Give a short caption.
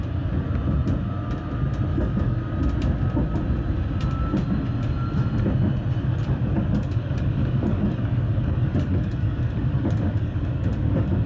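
Vityaz-M (71-931M) low-floor tram running along its track, heard from the driver's cab: a steady rumble of wheels on rails with scattered clicks.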